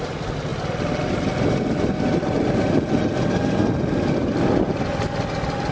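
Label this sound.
motorcycle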